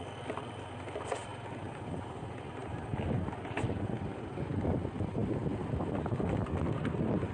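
Motorbike engine running as the bike rides along a dirt track, with wind buffeting the microphone. The noise grows louder and rougher from about halfway through.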